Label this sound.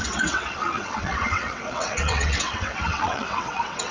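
computer clicking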